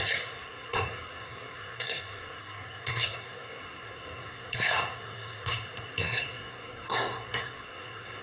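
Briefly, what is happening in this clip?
Light clinks of cutlery and dishes.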